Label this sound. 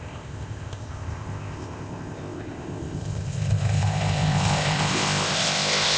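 engine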